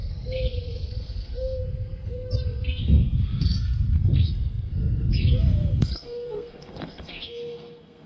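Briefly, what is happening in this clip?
Small birds chirping and calling repeatedly over a steady low tone.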